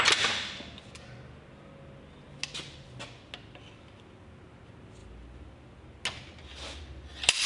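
Hammer blows on a screwdriver used as a punch against a corrosion-stuck woodruff key on a Yamaha 40 hp outboard driveshaft, the steel ringing after each strike. There are two heavy blows, one just after the start and one near the end, with a few lighter metal taps between them. The key does not budge.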